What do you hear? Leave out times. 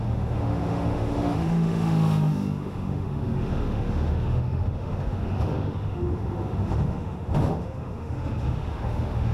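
Vehicle engine and road noise from driving slowly through street traffic, a steady low drone.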